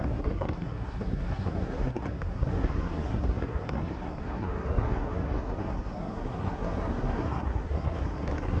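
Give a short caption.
Steady wind noise buffeting the microphone of a sport motorcycle riding at speed on an open road, heaviest in the low end.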